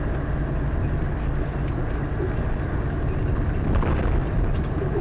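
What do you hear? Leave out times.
Detroit diesel engine of a Western Star truck running steadily while driving, heard from inside the cab. Its engine note changes a few times.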